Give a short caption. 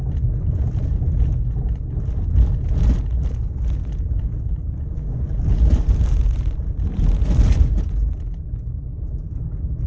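Vehicle driving on a rough, sand-covered road.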